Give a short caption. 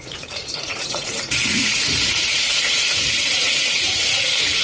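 Butter melting in hot oil in a pressure cooker.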